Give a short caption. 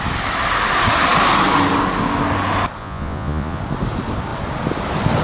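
Fast traffic passing on a dual carriageway.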